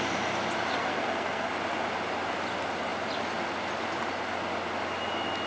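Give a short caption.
Three-car Union Pearson Express diesel multiple unit rolling slowly through the station tracks: a steady low engine drone over a wash of city noise.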